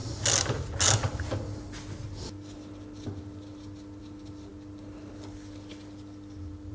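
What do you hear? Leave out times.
Scattered mechanical clicks and knocks of workshop parts and tools being handled.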